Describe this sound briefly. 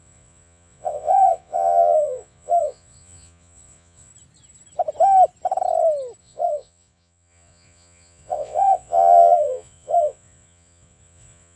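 Spotted dove (tekukur) cooing: repeated phrases of three or four notes, the longest one falling in pitch.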